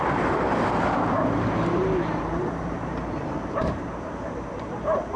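Fireworks display: a broad rumble from earlier bursts fading away, then a single sharp firework bang about three and a half seconds in.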